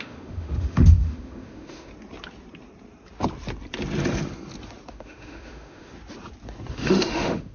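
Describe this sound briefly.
Clunks, scrapes and thumps of a 12-volt car battery being lifted out of and set into its metal under-floor tray, in irregular bursts with a few heavier thumps.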